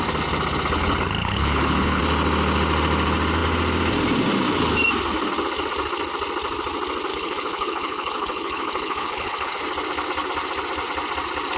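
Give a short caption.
New Holland TT55 tractor's diesel engine running under load, revving up in several louder spells as the tractor strains to pull itself free of deep paddy-field mud.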